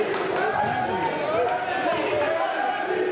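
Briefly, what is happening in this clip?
Basketball game in a gym: the ball bouncing on the hardwood court, many short sneaker squeaks and players' voices calling out throughout.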